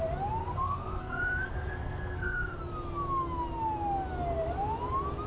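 Fire truck's siren sounding a slow wail, its pitch rising and falling about every four seconds. Heard from inside the cab over the steady rumble of the truck's engine and road noise.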